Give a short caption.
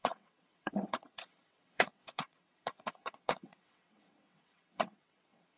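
Computer keyboard keys being typed.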